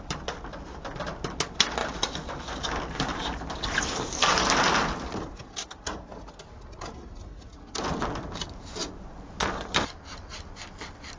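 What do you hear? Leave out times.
Hand tools working corrugated polycarbonate roofing sheet: the cutter's blade crackles and clicks as it bites through the plastic, with bouts of scraping as a blade is drawn along the sheet.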